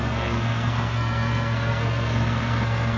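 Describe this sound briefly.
New Holland 5610 tractor's diesel engine running steadily under load, driving a PTO-powered direct-cut forage harvester as it chops grass for silage.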